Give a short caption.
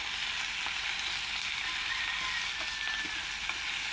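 Cut potatoes and carrots dropped into hot oil in a pan of sautéing chicken, onion and garlic, sizzling loudly. The sizzle holds steady and eases slowly, with a few light clicks of a spatula stirring against the pan.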